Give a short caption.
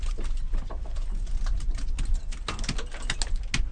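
Irregular clinks, clicks and knocks of cod jigging gear and fish being handled on an aluminium boat deck, over a steady low rumble.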